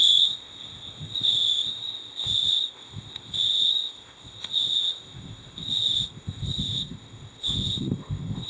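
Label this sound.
insect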